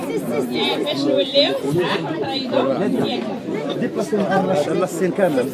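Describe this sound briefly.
Many voices talking at once: overlapping chatter of a group of children and adults.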